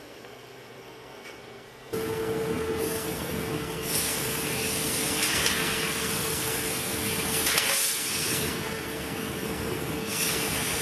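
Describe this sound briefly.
Knuth SM 1000 E CNC laser cutting machine piercing and cutting sheet metal.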